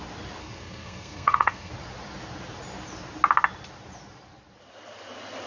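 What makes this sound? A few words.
animal call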